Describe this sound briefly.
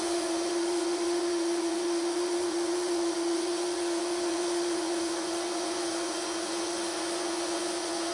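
A steady, pure single tone at a middle-low pitch, held without change apart from two brief dips, over a faint hiss.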